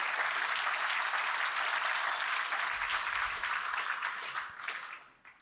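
An audience applauding: many hands clapping together in a steady patter that fades away near the end.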